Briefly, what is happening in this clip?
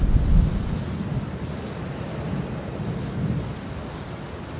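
Steady rain with rolls of thunder.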